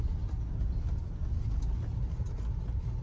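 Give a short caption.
Road and engine noise inside the cabin of a moving Mahindra Scorpio N SUV: a steady low rumble.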